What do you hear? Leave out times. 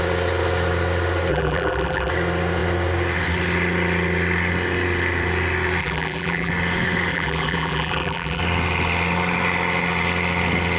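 Caterpillar Challenger MT765B rubber-tracked tractor's diesel engine running steadily under load while it pulls a disc harrow through stubble.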